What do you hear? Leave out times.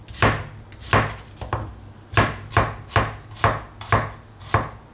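Chef's knife slicing vegetables, onion among them, on a wooden cutting board.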